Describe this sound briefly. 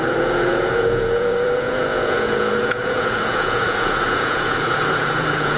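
Nissan Almera GTI's 2.0-litre four-cylinder engine running hard, rising in pitch as it accelerates, dropping back at gear changes and climbing again, with steady road and tyre noise heard from inside the car.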